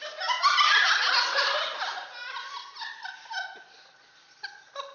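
Theatre audience laughing together. The laughter swells within the first second and dies away over the next few seconds.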